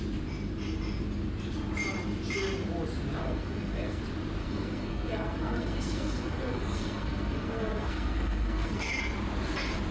soundmap: köln/ nrw
brummen von kühlaggregaten, kundengespräch und kundenhusten, morgens
project: social ambiences/ listen to the people - in & outdoor nearfield recordings